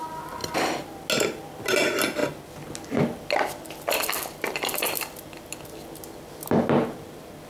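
Glass jar being handled: its twist-off lid put on and screwed shut, with pieces of homemade white chocolate clattering against the glass inside. Two sharper knocks come about six and a half seconds in as the jar is set down.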